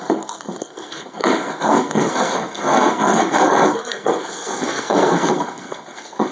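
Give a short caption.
Long cardboard shipping box being handled and opened: irregular rustling and scraping of cardboard and packing tape, broken by several sharp knocks.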